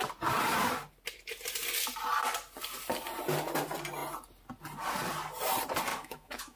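Wooden boards being handled and slid against one another, giving a few separate scraping rubs about a second long each, with small knocks between them.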